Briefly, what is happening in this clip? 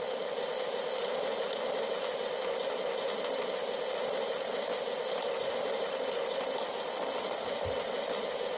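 Steady rain falling, a dense unbroken patter of drops.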